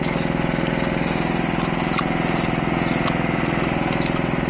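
A person biting into and chewing a ripe, juicy peach: small wet smacking clicks, one sharper about two seconds in, over a steady low hum.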